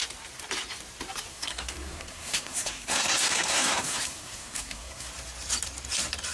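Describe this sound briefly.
Thin split-bamboo strips clicking and rattling against a bamboo frame as they are woven in by hand, with a few louder bursts of rattling.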